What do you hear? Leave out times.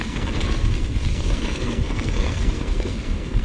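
Wind buffeting a bike-mounted or helmet camera microphone over the rattle and knocks of a mountain bike rolling over a dirt trail.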